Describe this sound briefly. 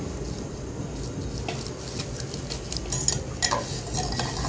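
A spoon scraping and tapping the last of a thick onion-tomato paste out of its container.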